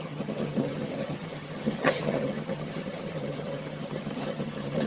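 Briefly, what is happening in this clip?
Soft HB graphite pencil scratching continuously across paper as looping handwriting is scribbled over earlier lines, with small ticks as the lead catches.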